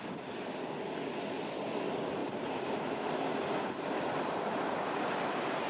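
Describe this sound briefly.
Heavy sea surf breaking and foaming up a sandy beach: a steady rush of water that swells and ebbs as the waves come in.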